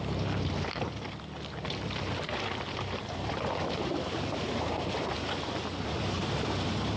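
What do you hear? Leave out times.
A 4x4's engine pulling slowly over a rocky creek bed.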